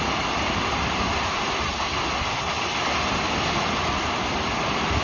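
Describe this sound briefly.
Water rushing steadily over a stepped rock cascade at Ara Falls, a man-made waterfall, a constant even rush with no breaks.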